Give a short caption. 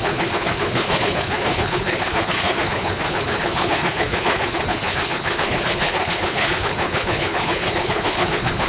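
NSW 38 class Pacific steam locomotive running at speed, heard from its footplate: a loud, continuous, rapid rattle of exhaust beats, motion and wheels on rail.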